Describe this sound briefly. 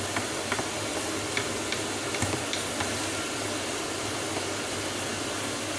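Bulgur with fried onion and tomato hissing in a frying pan as a wooden spatula stirs it, with scattered scrapes and taps on the pan.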